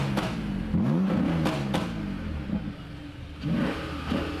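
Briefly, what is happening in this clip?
BMW M4 F82 with a custom exhaust, its twin-turbo straight-six revving hard in a series of quick rising sweeps, with a few sharp cracks among them.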